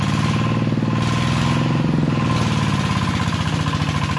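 Single-cylinder diesel engine of a two-wheel walking tractor running steadily, with rapid, even firing pulses.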